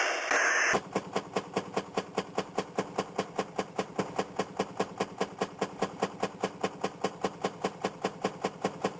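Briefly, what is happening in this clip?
Fairmont M-19 railroad motorcar's single-cylinder two-stroke engine running at idle with an even, rapid putt-putt of firing strokes.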